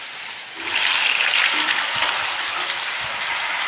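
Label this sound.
water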